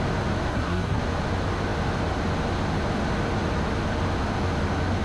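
Steady cockpit noise of a Beechcraft Premier I twin-turbofan business jet in flight: airflow and engine drone with a strong low hum, unchanging throughout.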